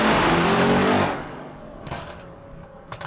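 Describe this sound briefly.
Straight-piped Audi RS6 Performance twin-turbo 4.0 V8 revved hard again and again, each rev falling away into loud crackles and bangs. Its tune injects fuel a little longer so it bangs longer and harder.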